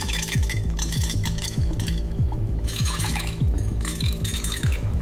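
Liquid poured from a glass carafe packed with ice into a drinking glass: ice clinking and rattling against the glass, and the liquid splashing, in several bursts as the pour goes on.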